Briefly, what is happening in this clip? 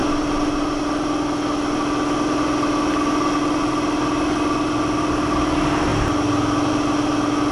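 An engine idling steadily at an even speed, with a few light knocks.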